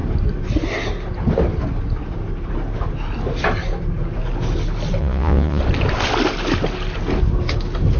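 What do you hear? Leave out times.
Wind buffeting the microphone on an open boat, with scattered splashes and knocks.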